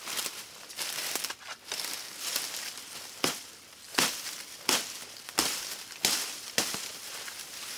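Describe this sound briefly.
A person pushing through dense forest undergrowth: leaves and brush rustling and crunching underfoot.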